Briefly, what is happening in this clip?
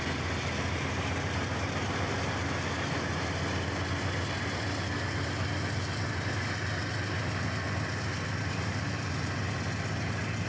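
Diesel locomotives of a Santa Fe freight train working upgrade, their engines running loud and steady as the trailing GE B40-8W passes close.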